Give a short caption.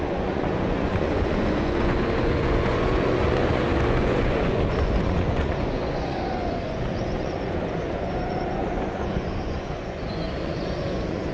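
Onboard sound of a racing go-kart driven at speed: its motor running loud and steady, pitch rising and falling several times through the corners, over heavy wind and rumble on the camera.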